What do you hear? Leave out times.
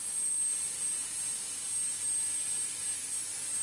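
CNC plasma cutter torch cutting 10 mm steel plate: a loud, steady hiss with a thin high whine.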